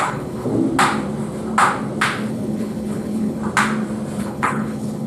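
Chalk striking and scraping on a blackboard as words are written: a series of short, sharp clicks, about seven of them, unevenly spaced.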